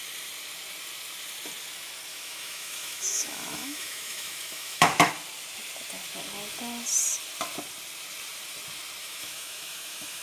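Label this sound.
frying pan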